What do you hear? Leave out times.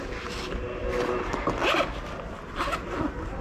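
Backpack zipper pulled open in several short rasps.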